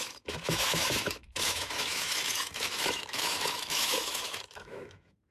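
Loose plastic LEGO bricks and plates clattering against each other and the plastic colander as a hand stirs them, in several bursts with short pauses between. The rattling stops a little before the end.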